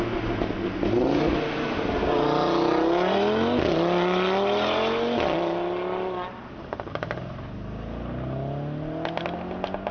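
Audi RS3 8V's turbocharged five-cylinder through a Milltek exhaust, accelerating hard through the gears. The engine note rises, drops at each upshift, and pops and crackles around the shifts and on lifting off.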